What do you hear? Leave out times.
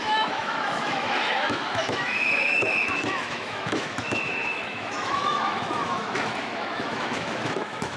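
A volleyball bouncing and being struck on a gym floor.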